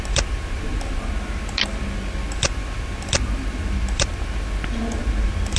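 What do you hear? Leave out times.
Computer mouse buttons clicking.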